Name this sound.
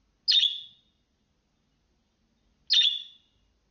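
budgerigar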